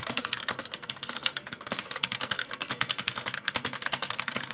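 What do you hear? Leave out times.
Fast touch-typing at over 100 words per minute on a Satan GH60 60% mechanical keyboard with light 35 g Gateron Clear linear switches and ABS doubleshot keycaps: a dense, continuous clatter of key strokes. The space bar, held by a single stabilizer bent back in under the plate, rattles.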